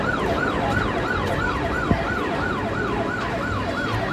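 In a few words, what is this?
siren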